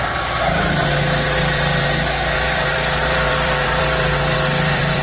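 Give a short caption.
Pressure washer running, its wand spraying water over a golf cart's roof and windshield: a steady hiss of spray over a steady motor hum.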